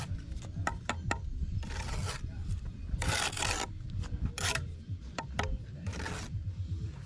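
Steel brick trowel scraping excess lime mortar off fresh joints and brick faces in several short rasping strokes, the longest about halfway through, with a few sharp clicks of the trowel against brick.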